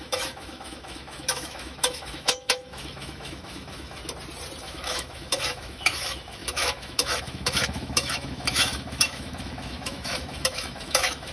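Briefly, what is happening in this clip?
Flat metal spatula clacking and scraping irregularly on a large flat tawa as pav bhaji is mashed and stirred, with the mixture sizzling.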